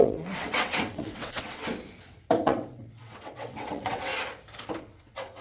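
A trowel scraping and rubbing in a basin of plaster as it is mixed, in quick irregular strokes, with a sharper scrape a little under two and a half seconds in.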